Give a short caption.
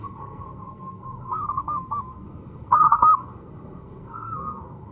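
Zebra dove (perkutut) cooing.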